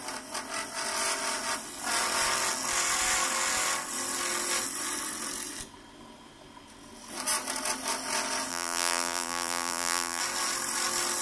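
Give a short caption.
A wood lathe running while a turning tool cuts and scrapes the inside of a hard mastic wood goblet, a hiss of cutting in several long passes over the steady hum of the lathe.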